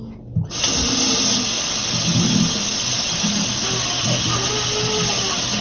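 Water running hard from a tap into a sink, turned on about half a second in and then running steadily, with a newborn crying faintly underneath.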